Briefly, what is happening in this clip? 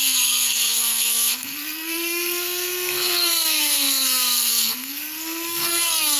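Handheld rotary tool grinding the steel jaw of an open-end wrench with a small cylindrical bit. The motor's whine sags in pitch and recovers again and again as the bit is pressed in and eased off, with about six louder spells of grinding hiss.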